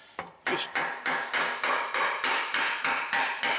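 A mallet tapping repeatedly on the sump of an upside-down Briggs & Stratton engine to break the gasket seal loose so the sump pops off: one knock, then a quick, even run of about a dozen knocks, three to four a second.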